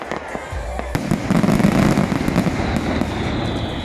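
Aerial fireworks bursting: a run of sharp bangs and crackles, with a louder burst about a second in followed by dense crackling.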